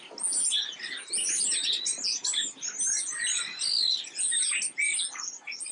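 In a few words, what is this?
songbird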